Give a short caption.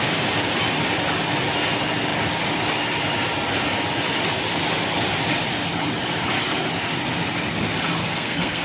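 Automatic facial tissue box packing machine line running.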